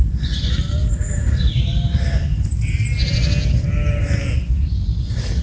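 Sheep, ewes with young lambs, bleating: five or so separate short bleats, fairly faint, over a steady low rumble.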